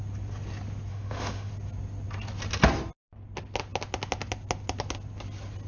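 Red leather welding gloves handled on a brazing hearth: a loud knock about halfway through, then a quick run of light sharp clicks, about six a second, over a steady low hum.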